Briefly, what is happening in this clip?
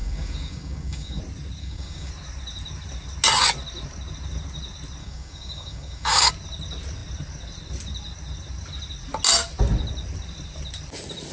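Ladle, metal pot and plates clinking and knocking as thick soup is ladled out and served.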